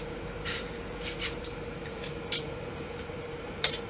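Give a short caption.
Scattered soft taps and clicks of footsteps in 8-inch Pleaser Flamingo-800 platform heels on carpet, about five in all.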